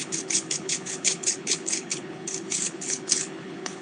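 Hand-twisted salt grinder grinding salt into a pot of stew: rapid grating clicks, about five a second, with a short pause past the two-second mark, stopping about three and a half seconds in. A steady low hum runs underneath.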